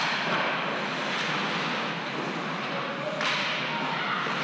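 Ice hockey game on a rink: skate blades scraping across the ice in strides and stops. There are hissing swells near the start and again near the end over a steady rink hiss.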